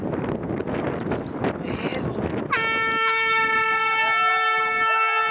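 Shouting voices over a noisy background, then about halfway through a single steady air horn blast that holds one pitch for about three seconds.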